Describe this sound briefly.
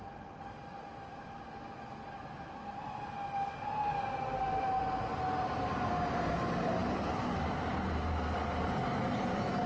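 Tram 2000 tram approaching and passing close by on street track.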